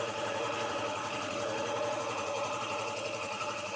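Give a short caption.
Milling machine running, its disc-shaped involute gear cutter cutting a tooth to full depth in a 21-tooth gear blank held on a dividing head.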